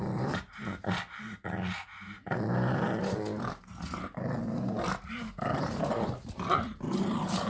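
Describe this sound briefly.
Pug puppy growling while tugging at a rope toy, in long rough stretches broken by short pauses.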